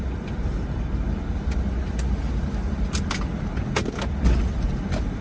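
Car road noise heard from inside the cabin while driving: a steady low rumble of engine and tyres, with a few light clicks scattered through the middle.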